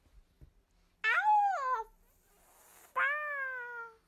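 Two loud drawn-out meow-like cries, about two seconds apart, each falling in pitch.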